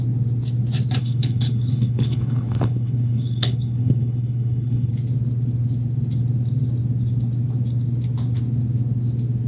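Scattered light clicks and taps of plastic suspension parts and a metal hinge pin being handled and fitted on an RC truck's rear suspension arm, over a steady low hum.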